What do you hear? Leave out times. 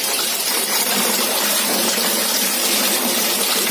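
Steady rush of water running and splashing into a plastic tub, as a wet Persian cat is rinsed.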